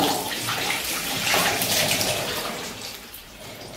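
Water pouring and splashing, a rushing spatter that runs for about three seconds and fades out near the end.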